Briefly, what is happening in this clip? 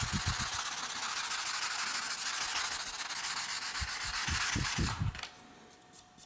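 Wooden chisel handle being rubbed down by hand.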